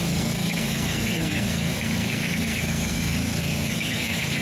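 A large flock of 20-day-old broiler chickens cheeping and peeping in many short high calls over the steady hum of a tunnel-ventilated poultry house's fans.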